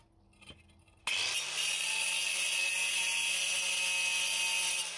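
Electric wet stone-cutting saw starts about a second in and cuts a small corner off a black stone slab, loud and steady. The cutting stops abruptly near the end and the motor winds down.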